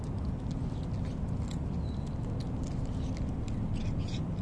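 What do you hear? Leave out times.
A cat chewing dry kibble.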